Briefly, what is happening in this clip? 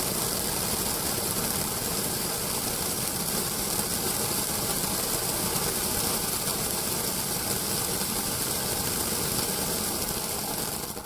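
Celtic Fireworks Monte fountain, a fanned ground firework fountain, spraying sparks with a steady, even hiss.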